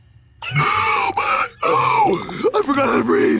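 A person's voice: a spoken phrase trails off, then after a brief pause come drawn-out wordless vocal sounds from about half a second in, broken once near the middle.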